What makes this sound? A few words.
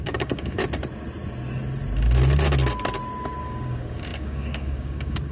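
car engine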